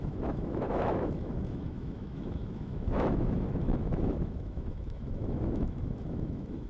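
Wind buffeting the microphone of a handlebar-mounted camera on a moving bicycle: a steady low rumble that swells into stronger gusts about a second in and again just before halfway.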